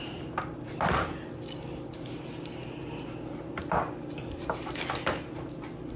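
A kitchen knife cutting up a whole raw chicken in a plastic bowl: a sharp knock about a second in, another just before four seconds, then a few lighter clicks.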